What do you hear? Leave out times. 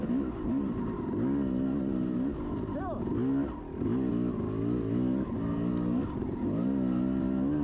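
Dirt bike engine being ridden hard, heard close up from a camera on the bike.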